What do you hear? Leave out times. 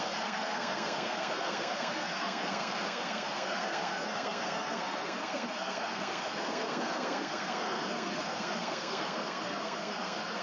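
Steady rushing hiss of the sea's surf, with small swells in loudness and no distinct breaks.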